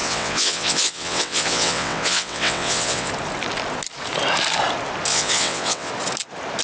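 Dry sticks and twigs being snapped by hand and dropped into a small rock fire pit: irregular sharp cracks and crunches, with rustling between them.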